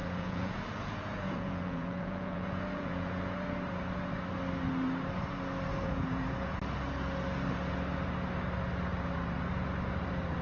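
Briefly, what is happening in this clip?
Heavy diesel engines of an 8x8 dump truck and a motor grader running steadily, a low drone whose pitch wavers slightly as they work.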